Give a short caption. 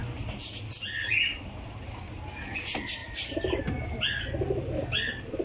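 Domestic pigeons in a loft: wings flapping and clattering.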